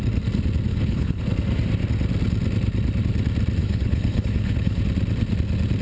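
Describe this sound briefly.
A vehicle engine running steadily, its pace holding even with no revving up or down.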